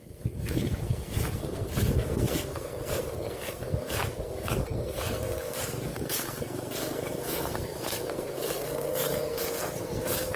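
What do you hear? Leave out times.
Steady drone of a kite hummer (sendaren) on a large kite.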